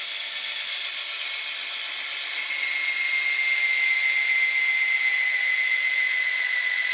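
Handheld power drill starting up and running steadily with a high whine as it bores an axle hole into a pinewood derby car's wooden block. It grows louder about two and a half seconds in and eases slightly near the end.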